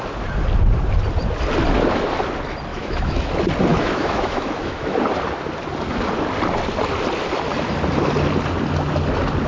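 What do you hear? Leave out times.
Small waves lapping on a pebbly shore, wind on the microphone, and a hooked snook splashing and thrashing at the surface in the shallows, in a few sharp splashes.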